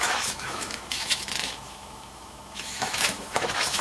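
Pages of a photobook being turned and handled: several short paper rustles, with a quiet pause of about a second in the middle.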